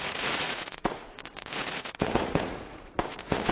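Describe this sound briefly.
Aerial fireworks display: dense volleys of shell bursts, bangs and crackling that break off abruptly several times and start again.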